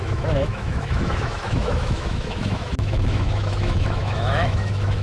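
Aquarium air pump humming steadily, with water bubbling in the tank.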